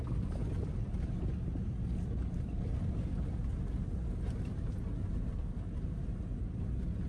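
Loud, uneven low rumbling noise with no clear tone, which starts suddenly about a second before and keeps on throughout.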